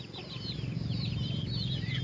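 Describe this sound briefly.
Chickens clucking low under a dense stream of high, quick chirps and peeps.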